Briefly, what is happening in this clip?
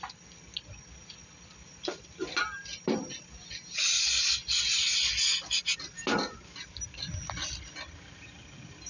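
Hand tools working the rocker-arm bolts of a diesel engine's open cylinder head: scattered metallic clicks and knocks from a socket and long extension bar.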